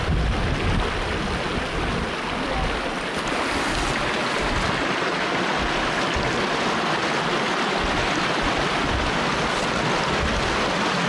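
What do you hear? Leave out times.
A shallow creek running over rocks, a steady rush of water that grows louder as the camera nears a small cascade under a bridge.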